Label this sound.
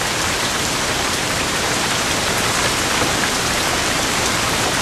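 rain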